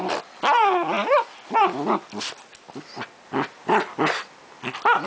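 Small terrier play-growling and yapping in a rapid string of short bursts, with one longer wavering growl about half a second in.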